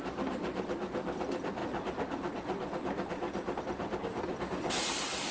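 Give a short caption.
Small narrow-gauge steam locomotive heard from its cab while running, with a rapid, even exhaust beat and the clatter of the engine.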